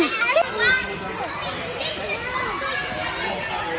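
Children playing: high-pitched squeals and shouts in the first second, then an overlapping hubbub of children's voices.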